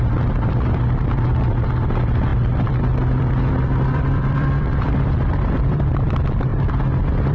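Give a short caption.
Yamaha YZF-R1 (RN19) 998 cc inline-four running under way through an Akrapovic silencer with no catalytic converter, loud and steady. Its pitch steps up and down a few times with gear and throttle changes, with wind noise over the microphone.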